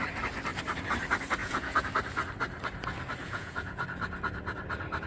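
A dog panting quickly and steadily, about six pants a second.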